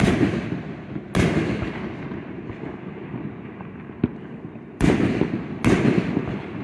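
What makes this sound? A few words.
fireworks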